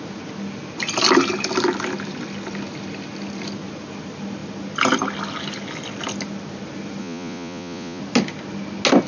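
Liquid poured or splashed into a ceramic mug in two short bursts, followed near the end by a few sharp clicks or knocks.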